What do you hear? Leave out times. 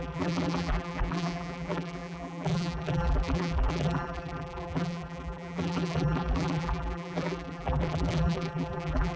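Aerial firework shells bursting in quick succession. A few scattered pops come first.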